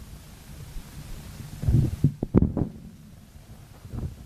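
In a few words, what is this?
handling noise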